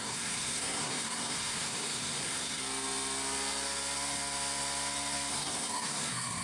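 Hero Glamour motorcycle's single-cylinder engine revved up under throttle and held at steady high revs for about five seconds, its exhaust blowing up a balloon fitted over the silencer. Near the end the throttle is let go and the revs fall away.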